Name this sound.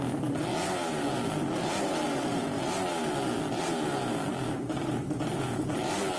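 motorcycle engine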